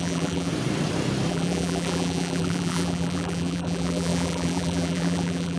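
Steady low rumble with an even hiss of outdoor background noise, with no clear animal calls.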